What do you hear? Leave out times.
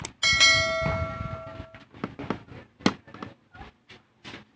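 Clicks and knocks of small tools and parts being handled.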